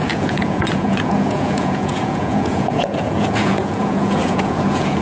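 Steady background hum with a few short clicks and knocks of handling close to the microphone, as a plastic water bottle and cup are handled: one about half a second in, two in quick succession about two and a half seconds in, and one shortly after.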